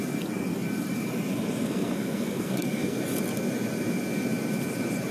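Boeing 737 jet engines heard from inside the cabin, running steadily at low thrust while the aircraft taxis: an even rumbling rush with a thin, steady high-pitched whine above it.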